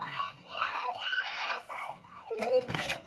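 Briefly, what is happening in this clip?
A young child's voice talking and exclaiming in quick, pitch-sliding bursts, with a few short knocks from the tablet being handled.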